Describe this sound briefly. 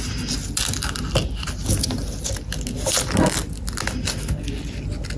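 Dry outer sheath of a lemongrass stalk being peeled off by hand: faint tearing and crackling, with scattered sharp clicks.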